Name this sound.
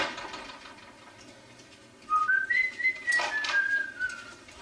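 whistling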